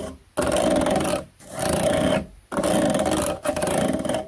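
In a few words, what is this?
scratching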